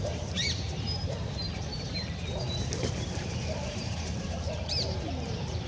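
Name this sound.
bird wings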